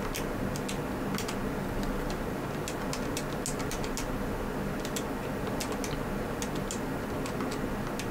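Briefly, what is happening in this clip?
Keys pressed one at a time to enter numbers into a calculator, a faint series of irregular clicks over a low steady hum.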